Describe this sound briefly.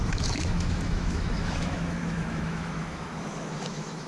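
River water splashing and sloshing as a rope fish stringer is handled and lowered into the current.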